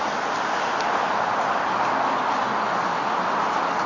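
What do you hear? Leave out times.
City street traffic noise.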